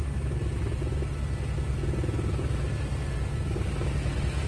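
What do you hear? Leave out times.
Helicopter in flight heard from inside the cabin: a loud, steady engine and rotor drone.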